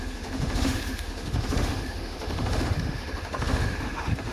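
Diesel tractor engine idling steadily, a rapid even low throb.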